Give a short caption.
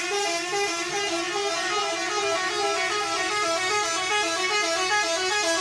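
Bus air horn sounding a fast run of alternating notes.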